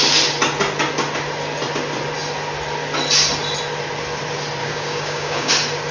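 Kitchen handling sounds: a few brief rustles and scrapes as flour is poured from a plastic container into a steel plate and a plastic bag is handled. A steady low hum runs underneath.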